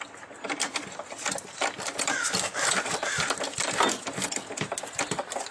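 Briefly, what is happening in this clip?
A wrench clicking and knocking against the master cylinder mounting bolts as they are tightened, with rustling of gloved hands. The clicks come at irregular intervals.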